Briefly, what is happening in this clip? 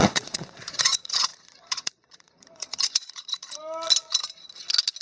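Metal zipline hardware, carabiners and the pulley trolley, clinking and clicking against each other and the steel cable as they are handled. The clicks come in scattered clusters.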